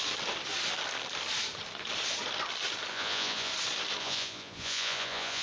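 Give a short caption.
Plastic courier mailer bag crinkling and rustling in irregular surges as hands handle and tear it open.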